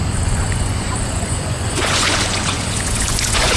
Sounds heard sitting on the shore of Kunkel Lake (Canadian Geese slapdown), Ouabache State Park, Bluffton, IN, 46714, USA
Indiana, USA, 20 October 2019, 15:26